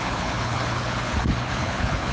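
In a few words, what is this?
road traffic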